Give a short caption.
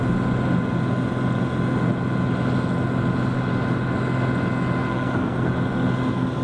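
John Deere 9550 combine's 220-horsepower diesel engine and threshing machinery running steadily under load while harvesting swathed rye, a constant drone with several steady high tones over it.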